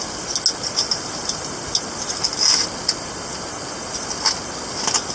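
Small skull-handled folding pocket knife being folded shut and handled: a scattered run of small sharp metal clicks and light rattles, the sharpest about two-thirds of a second in.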